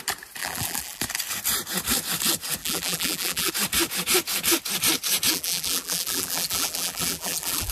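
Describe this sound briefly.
Hand pruning saw cutting through a pine branch at the trunk: long runs of rapid back-and-forth strokes, with a couple of short pauses.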